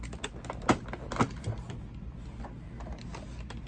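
Plastic toy packaging being cut and pulled apart with a box cutter: a few sharp clicks and snaps, the loudest about a second in and again half a second later, among quieter plastic handling.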